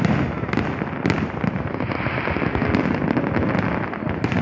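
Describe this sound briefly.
Fireworks display.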